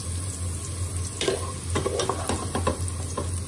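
Bitter gourd slices sizzling in hot oil in a metal pan, almost fried to light brown, while a wooden spoon stirs and scoops them, knocking and scraping against the pan several times, the sharpest knock about one and a half seconds in.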